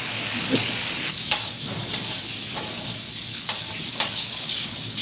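Rain with hailstones falling: a steady hiss of the downpour, with irregular sharp taps and clicks as the hailstones strike.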